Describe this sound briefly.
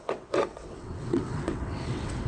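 Sharp plastic clicks and knocks as a VW T25's original washer jet is prised and pulled out of its hole in the bodywork, about eight at irregular spacing, with faint handling rustle between them.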